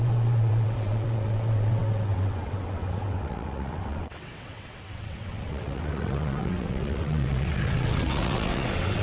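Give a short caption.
City street traffic.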